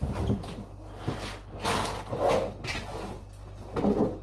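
Grocery packaging being handled: short rustles and light knocks as items are picked up and set down.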